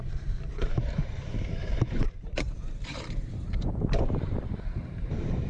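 Stunt scooter wheels rolling fast over a concrete skatepark bowl, a steady rumble with wind on the microphone. Several sharp knocks cut through as the scooter hits transitions and the bowl's metal coping.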